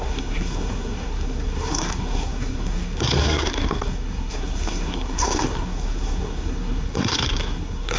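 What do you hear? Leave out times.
Domestic cat purring steadily, with several short cat calls over it at intervals.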